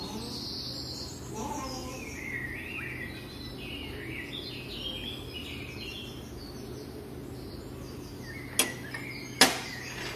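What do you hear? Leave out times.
Small birds chirping and twittering over a steady low hum.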